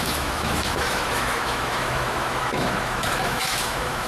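Handling of a Mazda 13B rotary engine's cast-iron rear housing as it is picked up and set onto a steel platform scale: a few faint clicks, then a knock about three-quarters of the way through and a cluster of smaller knocks just before the end.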